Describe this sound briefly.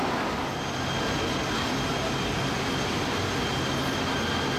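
Light rail train running: a steady, even rumble of wheels and running gear.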